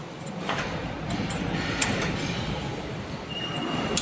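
Metal clinks and scraping as spacers and roller parts are handled on the shafts of a roll forming machine, over a steady low rumble, with a couple of sharp clicks and a thin high tone coming in near the end.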